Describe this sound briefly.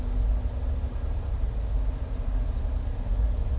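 Low, uneven rumble of outdoor background noise with a faint, steady high-pitched tone above it.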